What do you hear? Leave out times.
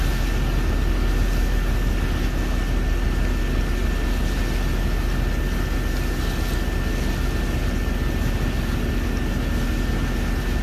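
A small boat's engine running steadily under way: an unbroken low drone with a thin steady whine above it.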